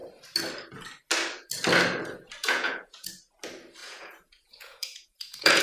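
Paint palettes and art supplies being picked up and set down on a wooden table: a string of irregular taps and clatters.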